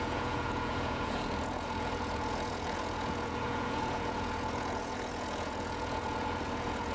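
Wood lathe running with a steady tone while a turning gouge cuts a spinning blank of dry, punky, worm-eaten spalted wood, giving a continuous rough hiss of shavings.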